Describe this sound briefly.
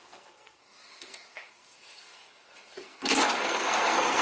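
A few clicks as a chuck key tightens a part in the chuck of an Atlas metal lathe.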